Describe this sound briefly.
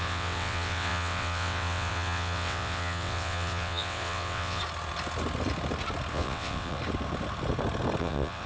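Swaraj 735 tractor's three-cylinder diesel engine running steadily while pulling a disc harrow through ploughed soil.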